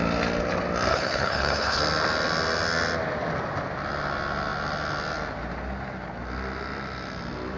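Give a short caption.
Small quad bike engines running around a track, their pitch rising and falling as the throttle is opened and eased off.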